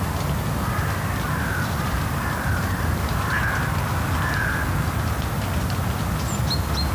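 Crow cawing: about five harsh, falling calls in a row. Near the end a few short high chirps from a smaller bird follow, over a steady low rumble.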